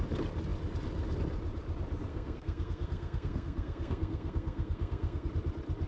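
Motorcycle engine running steadily at low revs, a fast even throb of about ten beats a second.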